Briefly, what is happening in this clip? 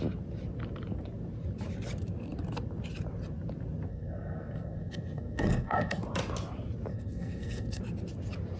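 Pokémon trading cards being handled and flipped through one by one: faint slides, rubs and small clicks of card stock.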